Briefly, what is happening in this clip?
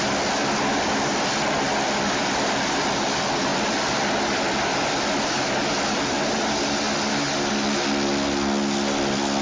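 Saab 340 turboprop's two General Electric CT7 engines running with propellers turning as it taxis.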